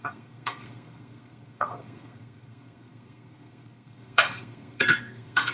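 A kitchen utensil knocking against a pot as chopped green onions are tipped in: three separate knocks, then four quicker ones near the end. A low steady hum runs underneath.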